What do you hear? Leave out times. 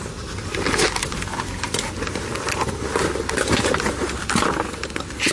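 Irregular footsteps scuffing and crunching on rock and loose gravel as someone climbs down a rocky path, with sharp clicks throughout.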